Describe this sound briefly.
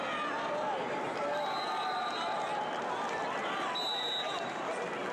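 Wrestling arena crowd shouting, many voices yelling over one another at a steady, loud level.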